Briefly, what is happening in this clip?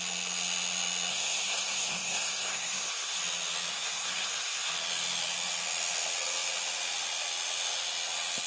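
Small electric motor and gears of a 1960s Yonezawa battery-operated tinplate Porsche 906 toy car whirring steadily as it runs.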